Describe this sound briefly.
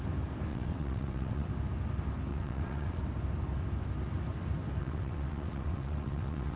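Steady low drone of heavy diesel machinery, with several steady engine tones and a faint high whine over it.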